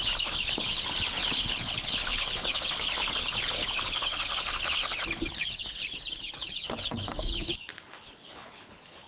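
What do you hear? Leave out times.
A brooder full of young chicks peeping continuously, a dense high chorus of many overlapping chirps, with a few knocks from the plastic trough feeder being handled.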